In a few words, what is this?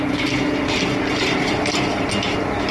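hand tools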